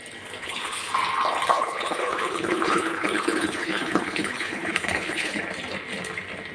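Hot tea poured in a stream into a clay kulhad cup, frothing as it fills. The pour starts about half a second in and fades toward the end.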